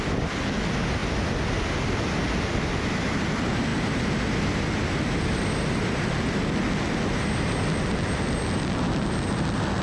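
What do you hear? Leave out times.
Loud, steady rush of air over the camera microphone from a wingsuit in flight.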